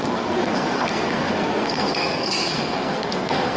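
Background sound of a football match being played on an outdoor pitch: steady noise with a few scattered sharp knocks.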